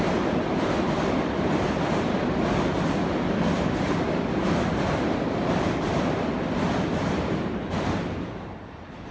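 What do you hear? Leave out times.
JR E217, E231 and E233 series electric commuter trains passing at speed without stopping: a steady rumble with wheels clattering over the rail joints.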